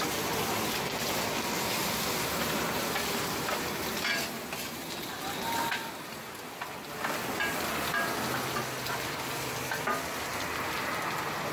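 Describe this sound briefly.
Egg mixture sizzling as it fries on a large flat griddle, a steady hiss.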